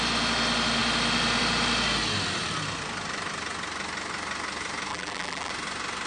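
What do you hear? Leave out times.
The Hino Dutro's 4.0-litre N04C turbo diesel runs steadily while the Tadano crane's boom is worked.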